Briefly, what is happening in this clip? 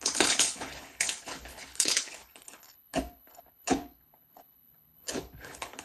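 Slime being squeezed and kneaded by hand: irregular crackling and popping in bursts.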